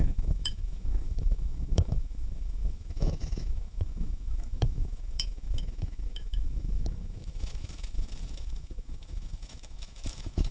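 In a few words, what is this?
paintbrush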